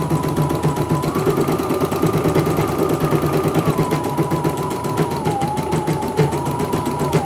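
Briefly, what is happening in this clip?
CNY computerised embroidery machine stitching a design during a test run after repair: rapid, even needle strokes over a steady motor whine that shifts up and down in pitch in steps a few times as it works.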